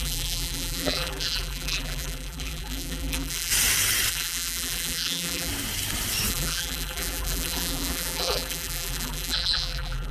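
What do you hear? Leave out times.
Birds chirping and calling over steady outdoor background noise.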